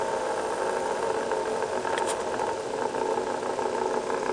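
Small brushed DC hobby motor running under pulse-width-modulated drive, a steady mechanical hum, as its speed is turned down with a potentiometer.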